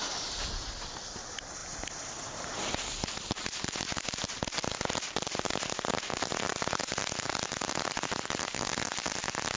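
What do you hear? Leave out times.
Funke Knisterfeuer crackling ground firework burning.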